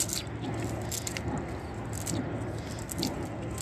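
Wet cast net being lifted and shaken out over mud: its weighted rim clinks and rattles in short irregular bursts, with soft wet squelches.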